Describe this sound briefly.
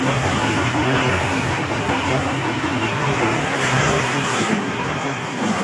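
Belarus MTZ-50 tractor's four-cylinder diesel engine running on its newly fitted injection pump.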